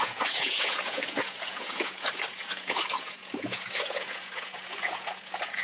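Thin kitchen aluminium foil being scrunched and pressed between the hands, an irregular run of crinkling crackles as it is compacted into a tight lump.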